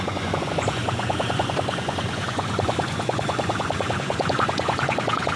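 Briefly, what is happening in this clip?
Berkley Bucktooth Choppo topwater prop bait being retrieved across calm water.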